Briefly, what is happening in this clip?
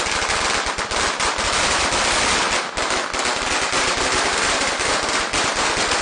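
A 100,000-shot firecracker string burning down, its crackers going off in a dense, unbroken rattle of bangs.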